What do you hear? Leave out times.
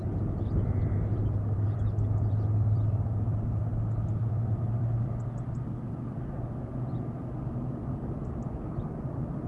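Distant piston aero engines of a formation of Spitfires and Hurricanes.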